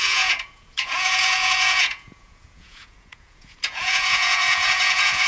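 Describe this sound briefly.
Electric motor drive of a homemade auger drilling rig running steadily while boring into clay, with a steady whine.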